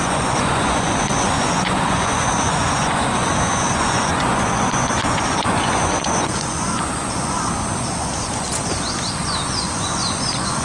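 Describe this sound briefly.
Outdoor garden ambience.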